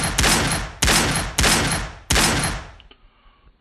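A rapid volley of gunshots, roughly one every half second to second, each ringing out after the crack. The shots stop about three seconds in.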